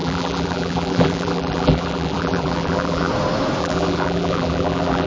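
Motorhome engine and road noise heard from inside the cab while driving, a steady low rumble. Two short knocks come a little over a second in and just before two seconds.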